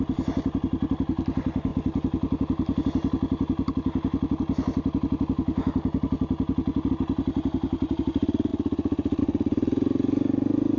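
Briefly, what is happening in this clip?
Motorcycle engine running under way, its note changing in steps several times with brief dips in between, as the rider works through the gears.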